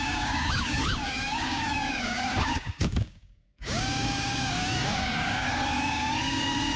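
FPV drone's brushless motors and propellers whining, heard from the onboard camera, the pitch wobbling as the throttle changes. About two and a half seconds in there are a few sharp knocks, then the motors cut out for about a second before spinning back up.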